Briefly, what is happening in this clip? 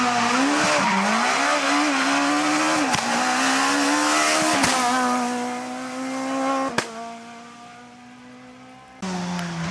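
Rally cars driven hard through tight bends, engines at high revs with the pitch climbing and dropping over and over on throttle and gear changes.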